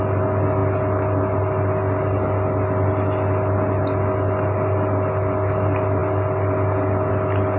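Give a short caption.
Steady hum of a running fan, holding an even pitch throughout, with faint light clicks now and then.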